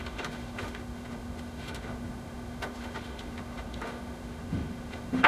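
Small scattered clicks and ticks of a DVI cable connector being fitted into the DVI port on the back of a rack-mounted unit, with a louder knock near the end as it seats. A steady low hum runs underneath.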